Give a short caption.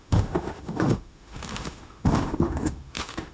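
Clear plastic bag of jigsaw puzzle pieces crinkling in short, irregular bursts as it is handled and opened.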